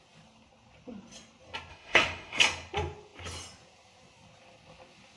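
Perforated steel slotted spoon clinking and scraping against a non-stick kadhai while pressing a kachori down in hot oil to puff it, over a steady sizzle of frying oil. One sharp click comes just after the start, then a run of louder clinks from about one to three and a half seconds in.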